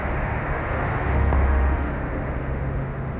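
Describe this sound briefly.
Road traffic on a city street: cars drive past close by one after another, about five passes that each swell and fade over a steady traffic hum.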